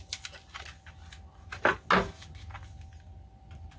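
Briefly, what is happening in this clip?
Scattered light clicks and rubs of a foam pool-noodle float on a PVC tube, wound with fishing line, being turned over in the hands.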